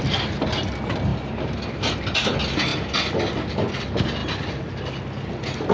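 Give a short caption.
Footsteps and a hard-shell suitcase knocking and clanking down the metal steps of an aircraft airstair, over a steady low machine hum and background noise from the apron.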